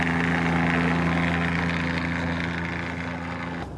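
Motorboat engine running steadily under way, a low, even hum with a rush of hiss over it. It drops away sharply near the end.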